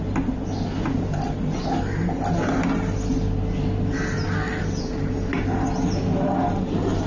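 A metal spoon stirring a thick, reduced-milk kulfi mixture in a pan, with occasional sharp clinks against the pan over a steady low hum. A bird caws a few times in the background.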